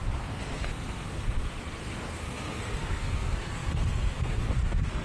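Steady rain falling, a continuous even hiss, with uneven low rumbles of wind on the microphone that grow stronger near the end.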